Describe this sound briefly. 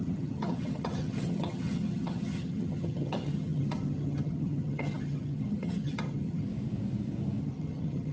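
Spatula scraping and clinking against a wok as the stir-fried tempeh and long beans are scooped out.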